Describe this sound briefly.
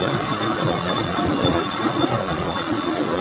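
Metal lathe taking a facing cut across a spinning steel disc: the turning tool scraping the metal with a steady cutting noise and a thin, high, constant squeal over the machine's rumble.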